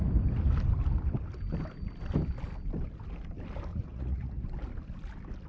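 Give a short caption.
Wind buffeting the microphone, with water lapping and slapping against the hull of a Hobie Outback kayak under way across open bay water.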